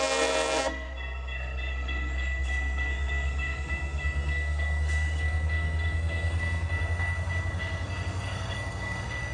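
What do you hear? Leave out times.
GO Transit MP40 diesel locomotive sounding its horn in the level-crossing pattern of long, long, short, long as it pulls toward a grade crossing. Its engine rumble grows louder as it nears, and the last long blast runs as the locomotive reaches the crossing.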